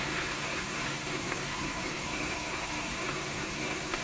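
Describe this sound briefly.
Steady electrical hum on the recording's sound track, two low tones held without change, with a few faint clicks.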